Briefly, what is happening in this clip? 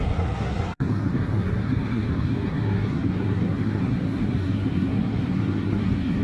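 Farm harvest machinery engine running steadily with a deep hum.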